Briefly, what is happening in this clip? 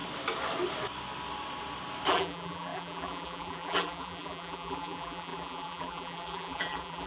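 Metal utensils knocking against a metal cooking pan and serving bowl as cooked chicken curry is tipped and scraped out: a few sharp knocks.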